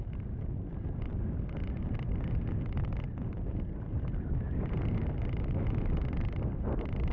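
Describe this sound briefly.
Wind rushing over the microphone of a camera riding on a cyclocross bike, with the rattling and knocking of the bike going over a rough dirt and mud track.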